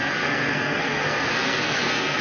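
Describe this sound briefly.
Manual engine lathe running, its spindle spinning an aluminum bar while the cutting tool turns down the diameter: a loud, steady whir and hiss of machine and cut.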